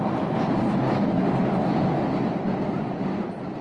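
A train running, a dense steady rumble like an Underground train, fading out over the last second or so as the track closes.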